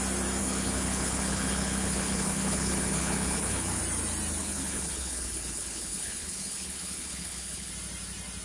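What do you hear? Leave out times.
Portable bandsaw sawmill cutting along a squared log: its engine runs steadily under load beneath the hiss of the band blade in the wood.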